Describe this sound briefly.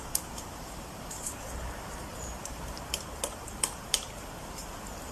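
Black woodpecker pecking and chipping at a tree trunk.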